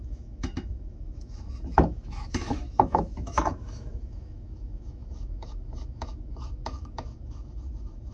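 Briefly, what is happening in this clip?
Pencil scratching along a wooden 2x4 board as lines are drawn against a steel square, in short strokes and one longer stretch, with several sharp knocks of the square and tools on the wood.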